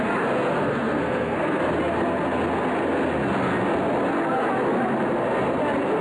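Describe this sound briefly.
Upright vacuum cleaner running steadily as a robot pushes it back and forth across a stage floor, with voices over it.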